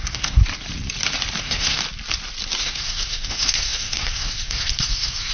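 Footsteps through dry grass and brush, with scattered crackling and rustling of dry grass stems.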